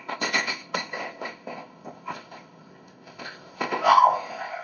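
Dishes and cutlery clinking and knocking in a kitchen sink as they are handled. About four seconds in comes a sudden loud burst of hiss: water spraying out of the rigged sink.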